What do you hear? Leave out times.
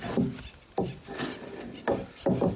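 A block of wood rubbed hard over window flashing on a log wall to smooth it down: irregular scraping strokes with a few sharp knocks of wood against wood.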